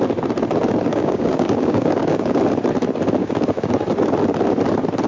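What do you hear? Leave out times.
Strong wind buffeting the microphone: a loud, rough, continuous rushing that covers everything else.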